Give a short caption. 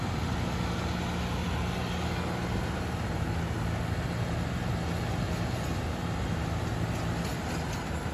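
Diesel engines of a Massey Ferguson 188 and a New Holland T480 tractor working hard under load as the two pull against each other on a chain, with tyres churning loose dirt.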